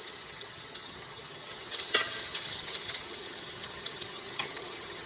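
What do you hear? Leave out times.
Sliced red onion sizzling in hot oil in an enamelled cast-iron pot.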